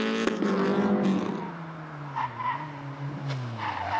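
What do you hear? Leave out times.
Rally cars being driven hard through corners on a circuit: engines revving up and down through gear changes, with tyres squealing as they slide.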